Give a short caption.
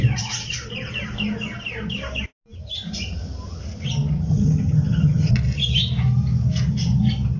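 Looped background audio of fast bird-like chirping over a low steady hum.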